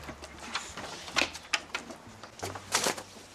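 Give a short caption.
Scattered light clicks and knocks of a dog and a person moving about on a wooden deck, with a low rumble that comes and goes.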